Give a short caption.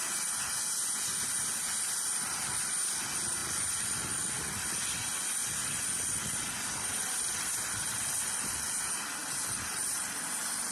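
US Coast Guard MH-65 Dolphin helicopter running on the runway with its rotor turning: a steady high turbine whine over loud rotor and engine noise.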